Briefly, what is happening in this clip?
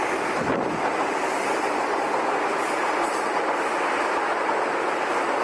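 São Paulo Metro train running on the tracks: rail and wheel noise with a motor whine that rises and falls in pitch.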